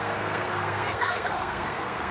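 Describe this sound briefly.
Steady hubbub of a busy crowd, many people talking at once with no single voice standing out.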